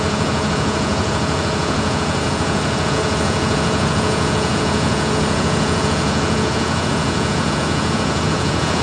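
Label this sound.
bus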